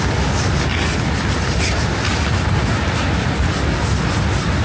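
Steady outdoor background noise with a low rumble, and a few soft scuffs about one and two seconds in.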